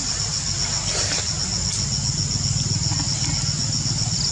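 Insects trilling in a chorus: a steady, high-pitched, rapidly and evenly pulsing buzz, over a constant low rumble.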